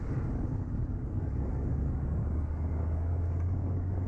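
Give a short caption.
Driving noise heard from beneath a moving Nissan Patrol GQ at its front axle.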